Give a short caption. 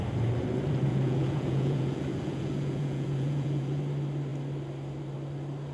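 Electric ski boat under way.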